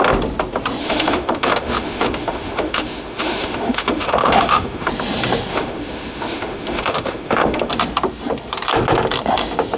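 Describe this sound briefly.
Irregular knocks, clicks and rattles from cables and fittings being handled against a perforated metal cable tray.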